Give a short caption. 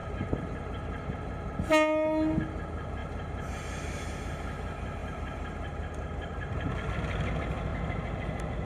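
GM G22 diesel locomotive sounding its horn in three short blasts.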